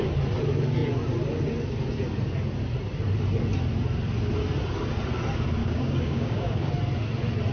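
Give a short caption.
Steady road-traffic noise with indistinct voices mixed in.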